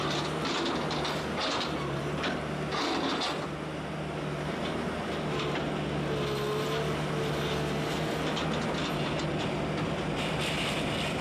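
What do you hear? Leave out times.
Indian Railways ALCo diesel locomotive chugging as it approaches hauling a passenger train, its engine a steady low throb.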